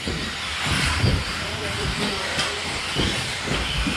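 1/10-scale electric 2wd RC buggies running on an indoor carpet track: a steady hiss of brushless motors, drivetrains and tyres, with occasional low thumps.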